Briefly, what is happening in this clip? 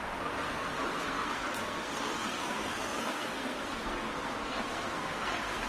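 Steady street background noise: road traffic going by, heard as an even hiss over a low, uneven rumble.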